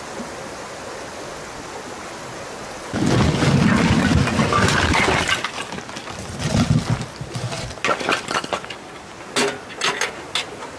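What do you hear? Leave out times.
Split firewood being handled beside a wood stove.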